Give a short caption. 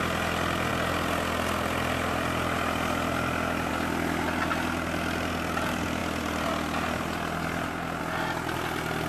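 Mahindra Arjun 555 tractor's diesel engine running steadily under load as it pulls a tined cultivator through the soil.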